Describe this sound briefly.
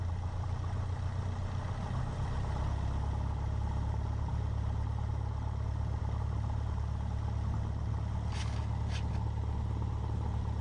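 Cessna 152's four-cylinder Lycoming engine and propeller running steadily at low power while the plane taxis, heard from inside the cockpit.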